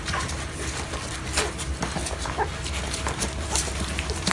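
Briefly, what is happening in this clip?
Two-week-old mastiff puppies suckling, a continuous irregular patter of small wet clicks and smacks from many mouths at once.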